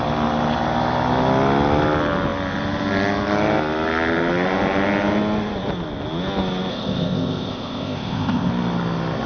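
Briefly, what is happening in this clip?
Motorcycle engine at speed, heard from on board, its revs climbing as it accelerates and dropping away as it slows, several times over.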